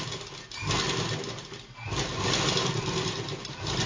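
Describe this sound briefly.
Sewing machine stitching piping onto a garment's neckline in four short runs.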